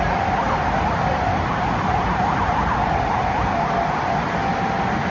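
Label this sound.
road traffic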